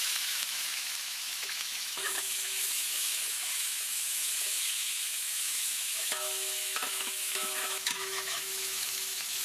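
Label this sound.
frying food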